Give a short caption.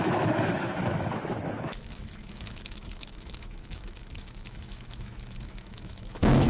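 Close lightning thunder.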